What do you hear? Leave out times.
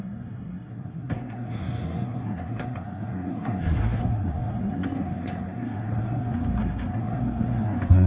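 Brother laser printer being handled, its toner cartridge clicked into place with a sharp snap.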